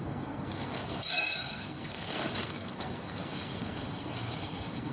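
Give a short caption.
A spoon or other utensil clinking against a bowl now and then during eating.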